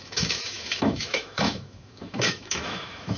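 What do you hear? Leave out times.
Steel wall plate of a fixed flat TV bracket handled and set against an MDF wall, with a tape measure put down: about half a dozen sharp knocks and clicks with scuffing between them.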